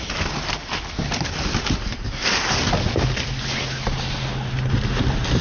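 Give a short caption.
Rummaging through trash in a dumpster: plastic garbage bags rustling and crinkling, with irregular knocks and clunks of objects being moved.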